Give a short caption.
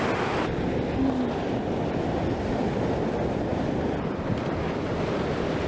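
Ocean surf washing in on the shore below, a steady wash of noise, with some wind on the microphone.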